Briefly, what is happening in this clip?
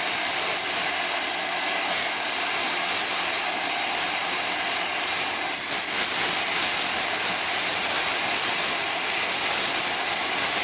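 Plasma cutter with a built-in air compressor cutting through thick steel: the arc and air jet give a steady hiss that starts abruptly.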